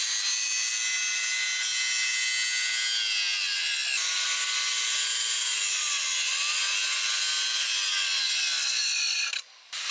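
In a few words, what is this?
hammer, angle grinder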